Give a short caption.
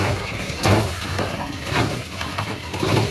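Water poured from a plastic pot onto a pile of drumstick (moringa) pods on a metal plate, splashing in uneven gushes as hands rub and turn the pods to wash them.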